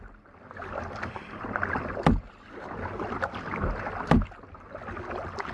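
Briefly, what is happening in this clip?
Kayak being paddled: a steady wash of water splashing and sloshing around the hull.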